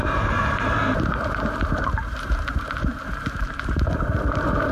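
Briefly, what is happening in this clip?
Muffled underwater sound picked up by a camera in a waterproof housing during snorkelling.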